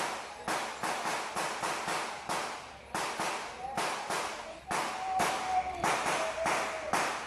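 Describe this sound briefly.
Strings of firecrackers going off: rapid, uneven sharp cracks that run on without a break, over a background of crowd voices.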